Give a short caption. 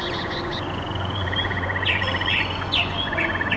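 Birds singing.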